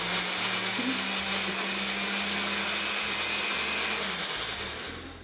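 Countertop blender motor running steadily, blending a mix of tomato, vinegar, oil and avocado; it is switched off near the end and winds down.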